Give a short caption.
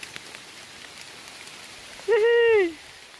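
Steady rain falling on grass and leaves.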